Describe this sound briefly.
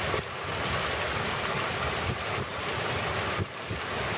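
Heavy rain pouring down steadily in a thunderstorm downpour onto flooded pavement, a dense even hiss, with wind buffeting the microphone in low gusty rumbles.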